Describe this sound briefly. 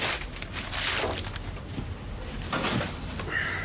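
Paper packet crinkling and rustling as it is handled, in a run of short scrapes.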